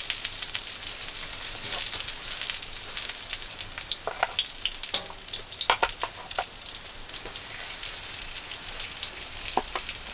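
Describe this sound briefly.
Heavy rain falling: a steady hiss, with many separate drops and drips striking close by.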